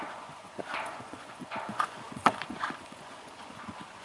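Hoofbeats of a horse cantering across grass turf, irregular dull thuds, with one sharp click about two and a half seconds in.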